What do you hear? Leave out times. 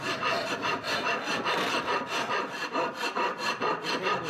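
A hand tool working mahogany with quick, rhythmic rasping strokes, like sawing.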